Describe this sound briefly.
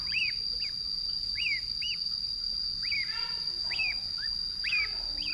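Ducklings peeping.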